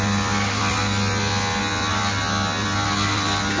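Electric hair clippers with a number two guard running with a steady, even hum while cutting hair.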